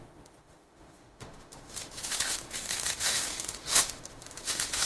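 Foil trading-card pack wrapper crinkling and tearing as it is ripped open by hand. It starts about a second in, with a sharper tear near the middle.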